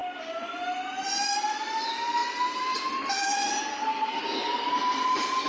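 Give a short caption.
CPTM Série 7500 electric multiple-unit train pulling away and running past.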